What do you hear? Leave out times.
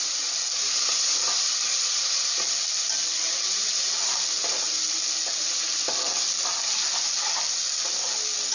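Ginger-garlic paste hitting hot mustard oil and frying onions in a metal pot.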